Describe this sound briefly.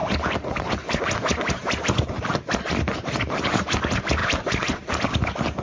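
A small dog scratching and rubbing against the phone right at the microphone as it plays rough, in several long bursts with short gaps.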